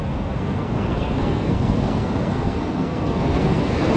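Surf breaking and washing over a cobble beach, with wind buffeting the microphone as a low rumble. A wave surges in louder about three and a half seconds in.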